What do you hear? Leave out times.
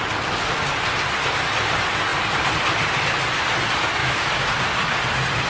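HO-scale model passenger train, hauled by a C57 steam locomotive model, rolling along the track: a steady rushing rumble of metal wheels on rail.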